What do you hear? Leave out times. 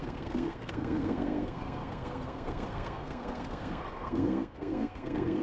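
Dirt bike engine revving up and down in repeated short bursts as it works through rocky singletrack, with rocks clattering under the tyres.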